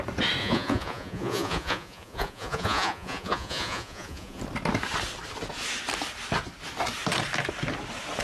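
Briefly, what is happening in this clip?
Unboxing noise from a cardboard box: flaps and packaging rustling and scraping, with irregular knocks and clicks of hard plastic parts being handled.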